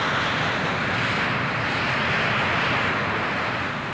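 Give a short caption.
Twin Pratt & Whitney F100 turbofans of an F-15 Eagle running as the jet moves away down the runway.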